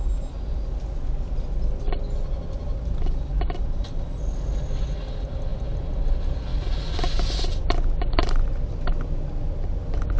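Car driving slowly, heard from inside the cabin: a steady low engine and road rumble, with a rush of noise swelling about seven to eight seconds in and a few light clicks.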